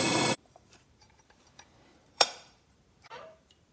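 A brief loud rushing burst at the very start, then one sharp metallic clink about two seconds in and a fainter clatter a second later, as torque converter parts and tools are handled.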